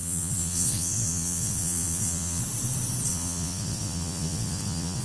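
Hunter MP2000 rotator sprinkler nozzle running, its multiple water streams making a steady high hiss, over a steady low hum.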